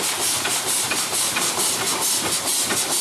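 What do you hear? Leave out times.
Steam roller running under steam: a steady hiss of steam over the engine's working.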